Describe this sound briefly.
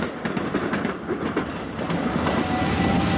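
Amtrak passenger train's coaches running past close by, wheels clattering over the rail joints and switches with a steady rushing noise.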